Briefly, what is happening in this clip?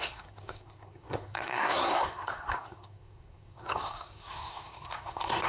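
Small boxes and cases being handled and opened by hand: cardboard tearing, scraping and crunching in irregular bursts with quiet gaps between them.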